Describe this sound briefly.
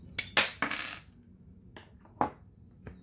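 Clicks and clatter of small metal and plastic parts and a small screwdriver handled while a Colt 1911 CO2 BB pistol's frame is taken apart.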